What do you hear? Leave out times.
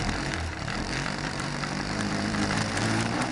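RC model airplane's motor running, heard up close from a camera mounted on the shaking airframe with wind noise.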